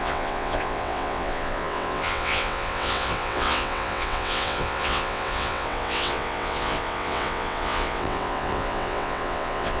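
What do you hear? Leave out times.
Scallion shredder comb pulled again and again down a stalk of green onion on a wooden cutting board.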